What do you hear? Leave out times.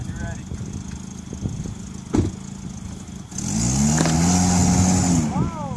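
Tracker's engine revving hard in two bursts, pitch rising and falling, with a hiss from the rear wheels spinning in sand as the two-wheel-drive SUV strains on a tow strap to pull a stuck pickup. Before the revs, a low uneven rumble with a couple of single knocks.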